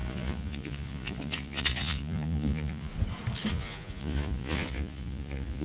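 Metal zipline harness hardware, carabiners and clips, jingling and clinking in several short bursts.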